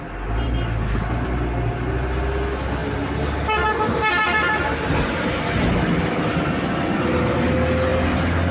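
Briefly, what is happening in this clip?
Vehicle engine running while driving, heard from inside the cab.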